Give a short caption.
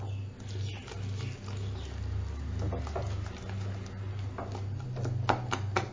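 Hand mixing and beating thick maida-and-curd batter in a glass bowl.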